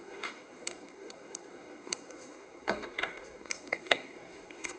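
Small plastic LEGO pieces clicking and tapping as they are handled and pressed together: a dozen or so short, sharp clicks, scattered and irregular, bunched about three seconds in, over a faint steady hum.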